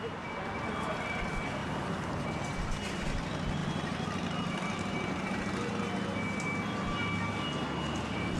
Weymouth Beach 2010 recorded by David Rogers for PVA / World listening day